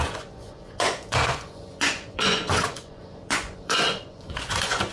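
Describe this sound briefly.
Bars of dark chocolate snapped into squares by hand and dropped into the Thermomix's steel mixing bowl.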